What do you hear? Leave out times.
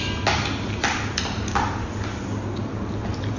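Paintbrush working thick paint on a palette and canvas: scattered soft taps and squishy dabs.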